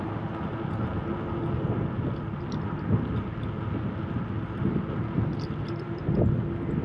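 Steady rushing noise of riding a bicycle along a paved path, with wind on the microphone and a faint hum that comes and goes. A few short knocks and rattles from the bike are heard, the loudest about six seconds in.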